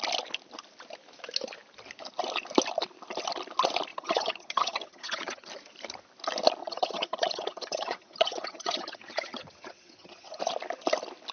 Dog lapping up water from a bowl in the yard. Please write in the comments where you used this sound. Thanks!
liquid, gurgling